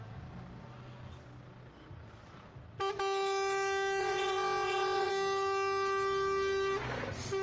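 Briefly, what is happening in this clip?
Truck air horn blowing one steady tone.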